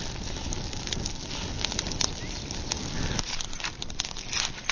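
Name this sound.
fire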